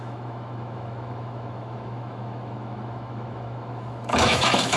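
Steady low electrical hum of room tone. About four and a half seconds in, a loud, brief burst of noise breaks in, lasting about a second.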